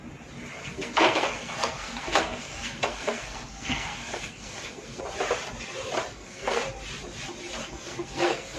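Whiteboard eraser rubbing across a whiteboard in quick back-and-forth strokes, about two a second, starting about a second in.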